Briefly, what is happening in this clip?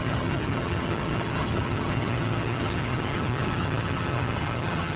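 Diesel engines of a combine harvester and tractor running steadily, with a strong low hum.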